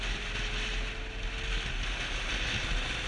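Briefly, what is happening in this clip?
Suzuki DR650's single-cylinder engine running at road speed under heavy wind rush on the microphone.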